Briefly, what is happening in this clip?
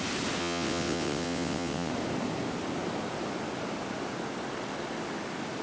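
Ocean surf breaking and washing up the beach, a loud rushing that swells and eases in three long surges.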